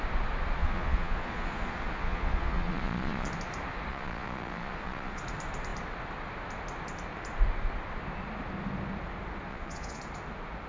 Hohenkammer, Munich Germany - In the woods
In the woods, Birdsong